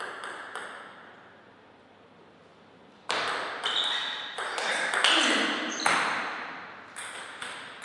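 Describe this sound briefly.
Table tennis ball clicking off the rackets and the table in quick exchanges.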